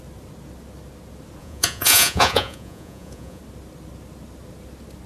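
Small metal crafting tools clinking against each other and the work surface: a quick cluster of sharp clinks about two seconds in, lasting under a second.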